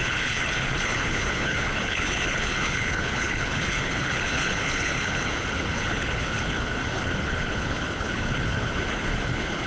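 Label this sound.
river water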